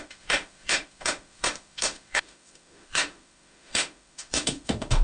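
Condor Heavy Duty Kukri chopping into a wet green stick: a quick run of about seven sharp chops, then a few more spaced-out strikes after a short pause.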